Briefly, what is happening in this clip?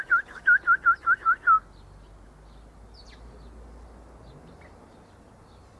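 Eastern rosella (Platycercus eximius) calling.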